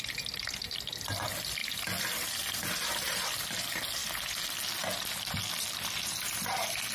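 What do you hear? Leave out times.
Sliced red chillies and lemongrass sizzling in hot oil in a metal wok.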